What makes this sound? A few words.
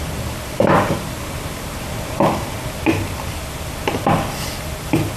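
noodle packet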